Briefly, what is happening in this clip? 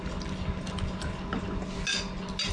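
A metal spoon scraping and clinking against a plate and a stainless steel tray during a meal, with a few sharp clinks scattered through, over a steady low hum.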